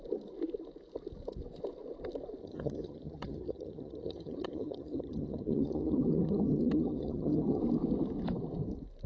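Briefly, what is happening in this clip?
Underwater sound from a camera held below the surface on a shallow reef: muffled, gurgling water movement with faint scattered clicks.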